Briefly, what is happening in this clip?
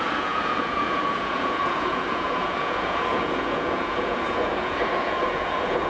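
First Great Western diesel multiple unit pulling out under power.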